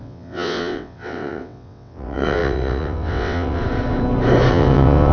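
A person takes three short, heavy breaths, then a low, droning background din with a steady hum swells up and grows louder.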